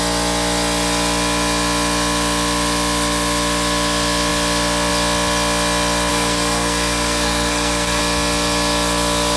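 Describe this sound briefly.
Air compressor running steadily under the hiss of a gravity-feed paint spray gun laying a first coat of paint on a car's hood.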